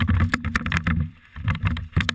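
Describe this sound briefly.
Downhill mountain bike descending a rocky trail at speed: continuous wind buffeting on the rider's microphone with a dense, irregular rattle and clatter from the bike over loose stones.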